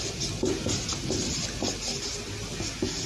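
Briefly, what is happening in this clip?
Marker pen writing digits on a whiteboard.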